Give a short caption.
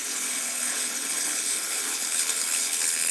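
A turning tool cutting a spinning curly maple bowl blank on a wood lathe.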